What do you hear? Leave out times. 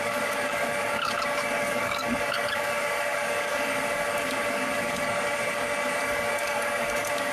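A steady hum of several fixed tones.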